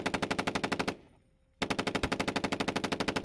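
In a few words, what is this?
machine gun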